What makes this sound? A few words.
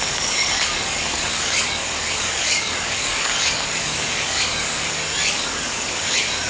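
insects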